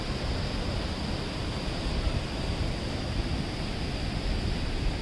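Steady rushing of Keoti Falls, a tall waterfall pouring over a cliff lip into a deep gorge pool: one continuous, even noise with no breaks.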